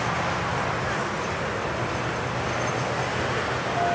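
Double-stack intermodal freight train rolling over a steel girder bridge: a steady rumble of wheels on rail, with a low hum underneath.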